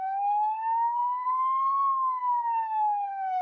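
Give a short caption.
Speaker test signal.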